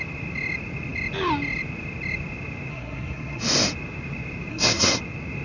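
A woman sniffing close to her sleeve: one short sniff, then two quick sniffs about a second later. Before them, about one and a half seconds in, she gives a faint falling 'hm'.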